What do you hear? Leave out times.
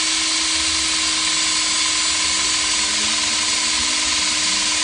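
Cordless drill boring a small hole through a thick-walled aluminium tube. A few short bursts come first.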